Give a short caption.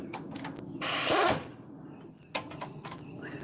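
Pneumatic impact wrench firing in short bursts, snugging up a car's wheel lug nuts.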